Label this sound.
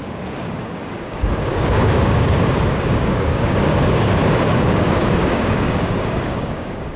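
ocean waves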